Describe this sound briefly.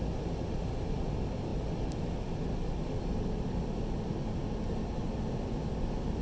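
Steady low rumble of a truck's engine and tyres at highway speed, heard from inside the cab.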